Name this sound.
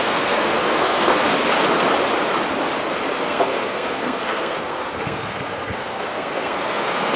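sea waves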